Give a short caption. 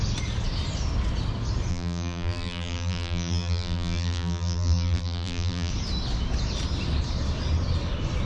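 Many small birds chirping over a steady low rumble.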